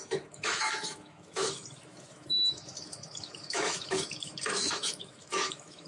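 Green chillies and whole spices frying in hot oil and ghee in a stainless steel pot, sizzling and spattering in short bursts about once a second as a slotted ladle stirs them.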